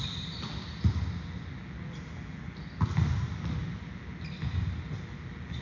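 Volleyballs being struck and bouncing on a gym floor: a series of thuds a second or two apart, the sharpest about half a second in, with a few short high squeaks.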